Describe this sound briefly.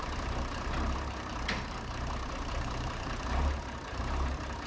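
International 1256 tractor's diesel engine idling, a steady low hum.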